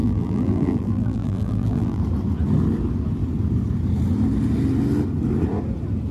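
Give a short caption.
Winged dirt sprint cars' V8 engines running as the field circles the track.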